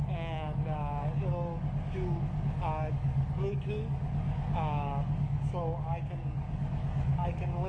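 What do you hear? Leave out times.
Kawasaki Vulcan 1700 Nomad's V-twin engine idling steadily, with a man's voice talking over it.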